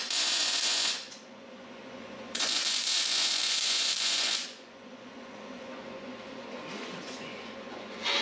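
MIG welding arc crackling and sputtering in two bursts of about two seconds each, tack-welding steel tubing onto a race car's tubular bumper. A short rough noise follows near the end.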